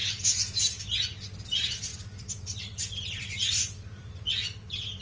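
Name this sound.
budgerigar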